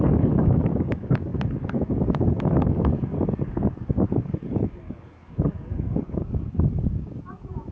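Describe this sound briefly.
Wind buffeting a phone microphone in uneven gusts.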